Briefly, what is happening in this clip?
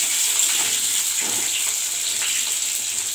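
Potatoes frying in hot oil in an aluminium kadai.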